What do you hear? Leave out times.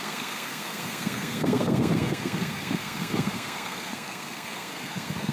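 Heavy rain pouring steadily.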